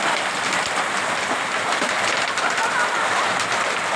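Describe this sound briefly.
Hailstorm with heavy rain: a loud, steady rush of rain laced with many sharp ticks of hailstones striking the ground and plants.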